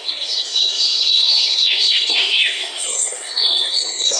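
Birds chirping and singing: a string of high chirps and quick downward-sweeping notes.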